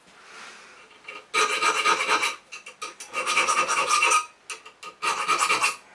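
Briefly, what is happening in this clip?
A thin round file rasping across the steel spine of a knife blade, cutting decorative notches.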